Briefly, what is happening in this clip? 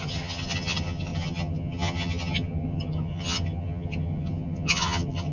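Close-up chewing of a bite of fried fast-food taco, with irregular crisp crunches of the shell in small clusters between quieter mouth sounds.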